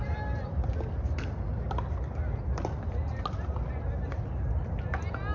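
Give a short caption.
Pickleball paddles hitting a plastic ball: scattered sharp pops.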